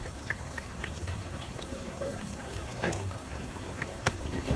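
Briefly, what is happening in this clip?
Eggs frying in a pan of hot oil, sizzling steadily with many small pops and crackles.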